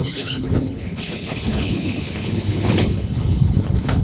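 ED9M electric train at a standstill at the platform: a brief high squeal in the first second, then a loud, even hiss of compressed air from the train's pneumatic system for about two seconds before it cuts off.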